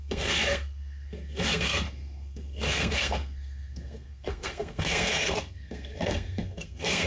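Round chainsaw file rasping across the cutters of a Stihl saw chain clamped in a vise, in even sharpening strokes about once a second.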